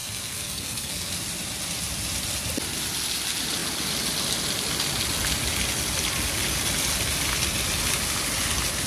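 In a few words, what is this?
water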